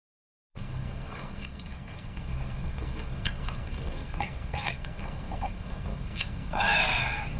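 Close-miked mouth sounds of a man eating and drinking: scattered soft wet clicks of chewing and swallowing over a faint hum. A short, louder breathy sound comes about seven seconds in. The sound starts after a moment of dead silence.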